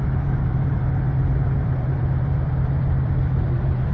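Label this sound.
truck engine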